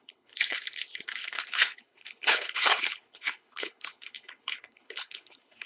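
Wrapper of a 2011-12 Upper Deck SP Authentic hockey card pack crinkling and tearing as it is opened by hand. There are two longer bursts, about half a second in and about halfway, with many short crackles between.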